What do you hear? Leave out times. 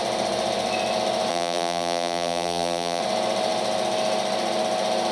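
Home-movie film projector running, a steady mechanical whir and hum that holds an even level throughout.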